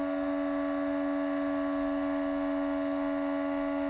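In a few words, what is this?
RC airplane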